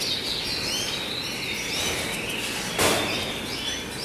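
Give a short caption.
Canaries chirping: many short high notes overlapping over a steady hiss.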